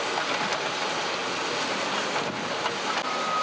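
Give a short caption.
Cat 538 log loader working: the diesel engine and hydraulics run steadily under load.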